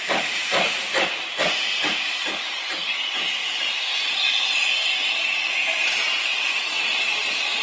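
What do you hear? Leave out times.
Steam locomotive 761 coming to a stand.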